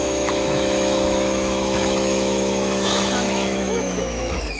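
Electric 2200 PSI pressure washer (Giraffe Tools, 1800 W) running steadily, its motor whine under the hiss of the spray, then winding down in pitch and stopping near the end.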